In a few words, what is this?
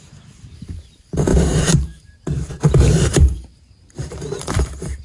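knife, rooster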